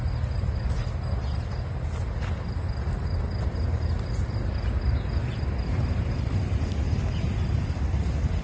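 Steady low outdoor rumble, with a faint, evenly pulsing high chirp of an insect above it.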